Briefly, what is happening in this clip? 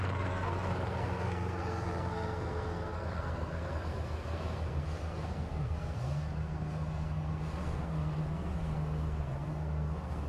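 Large powerboats running past at speed: a steady low engine drone mixed with the rush of their wakes and waves, with wind on the microphone.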